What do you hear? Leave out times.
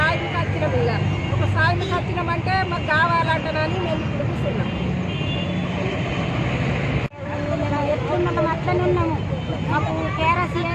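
A woman speaking in Telugu, with a steady low background hum beneath her voice.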